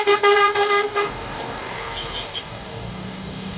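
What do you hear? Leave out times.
Scania K410 iB coach's air horn blowing one steady pitch.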